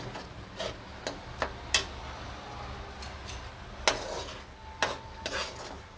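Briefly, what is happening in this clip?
Metal spatula scraping and tapping irregularly against a coated kadhai while stirring minced meat frying in oil with masala, over a low sizzle.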